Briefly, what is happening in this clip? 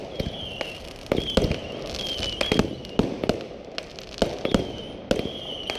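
Fireworks going off in rapid succession: a dense string of sharp bangs and pops mixed with short, high whistles.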